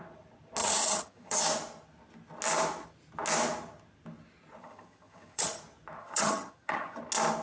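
Small magnetic metal balls clacking together and onto a cardboard game board as they are snapped into a chain and then a ring: about nine sharp clicks spread irregularly, each dying away quickly.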